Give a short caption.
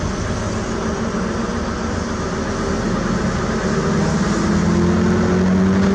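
Heavy diesel engine running.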